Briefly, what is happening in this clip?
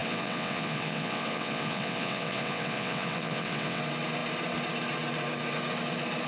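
7x16 mini lathe running steadily, its motor and gears giving a constant whine, while the cutting tool turns down an aluminum bar.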